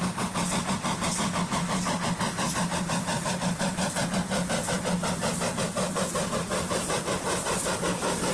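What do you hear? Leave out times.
Saddle-tank steam locomotive working hard up a grade, its exhaust beating in a quick, steady rhythm with steam hissing around the cylinders.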